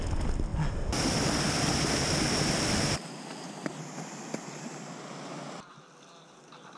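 Mountain bike ridden fast down a dirt trail, with wind buffeting the body camera's microphone over the tyre rumble; about a second in it turns into a louder, steady hiss for two seconds. It then cuts abruptly to a much quieter stretch with a few faint clicks.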